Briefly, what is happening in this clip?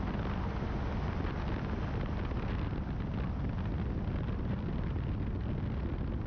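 Single-engine high-wing light aircraft in flight: a loud, steady drone of engine, propeller and rushing air buffeting a wing-mounted microphone.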